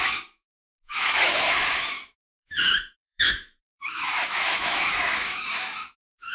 Screeching Tyres
A sequence of 16 tyre squeals that might be a useful accompaniment in a car chase scene. Each of the squeals is separated by some silence so should be easy to edit. All of the squeals go from right to left; just flip the channels if you need the opposite. If you need mono, mix the two channels together, there shouldn't be any phase cancellation issues.
These have actually been created by dragging a rubber hot water bottle over a tiled floor - this is an old Foley trick.
Recorded using a pair of Sennheiser MKH 8040s in XY configuration.
car-chase, screeching-tires, screeching-tyres, squealing, squealing-tyres, tires